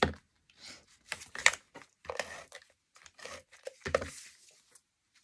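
Paper and cardstock being handled on a craft table: a series of short rustling, scraping strokes, some with a soft knock, dying away near the end.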